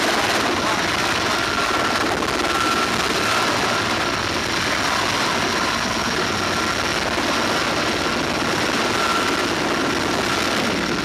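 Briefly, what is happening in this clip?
Heavy-lift sky-crane cargo helicopter hovering close overhead with a load slung on a long line. Its turbines and rotor make a loud, steady din with a high whine running through it, and the rotor downwash buffets the microphone.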